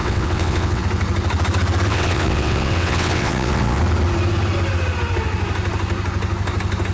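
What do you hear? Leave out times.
Polaris Sportsman ATV engine idling with a steady pulsing beat, its CVT clutches exposed with the cover off.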